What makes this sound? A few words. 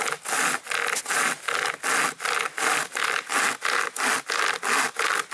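pocket chainsaw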